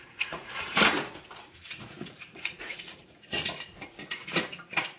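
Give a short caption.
Plastic hydration bladder and its tube handled, crinkling and knocking against a stainless steel sink.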